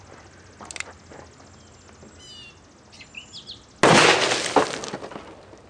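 A single shot from a Smith & Wesson Governor revolver firing a Federal Premium .410 000 buckshot shell, about three and a half seconds in, its noise dying away over about two seconds. Faint bird chirps are heard before it.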